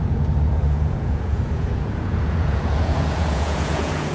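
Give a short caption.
Steady low rumble of city traffic.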